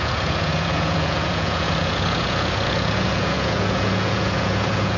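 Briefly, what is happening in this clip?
Diesel engines running steadily: a Doosan wheel loader working a sand heap, with a Massey Ferguson 385 tractor running close by. The engine note swells and eases a few times as the loader works.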